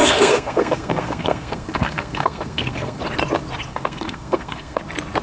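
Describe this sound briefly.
Close-up eating sounds of a person slurping wide potato noodles from a spicy broth and chewing them, with many small wet clicks and smacks. Several longer, louder slurps stand out among the chewing.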